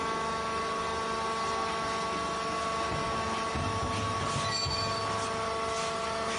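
Hydraulic fiber baler's motor and pump running with a steady whine, with a few dull low knocks about halfway through.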